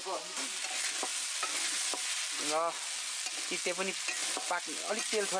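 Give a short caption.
A chopped titte mixture being dry-fried in an iron pan and stirred with a flat metal spatula: steady sizzling with the spatula scraping the pan.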